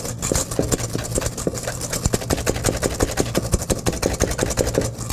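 Wire whisk beating egg yolks and sugar in a stainless steel bowl, in quick even strokes of about five or six a second against the metal, working the sugar until it dissolves into the yolks.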